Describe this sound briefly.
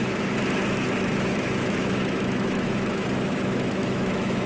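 Murray lawn mower engine running steadily under load while bagging leaves.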